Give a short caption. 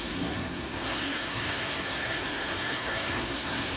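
Automatic high-frequency plastic welding line running: a continuous mechanical noise with a thin, steady high whine that comes and goes.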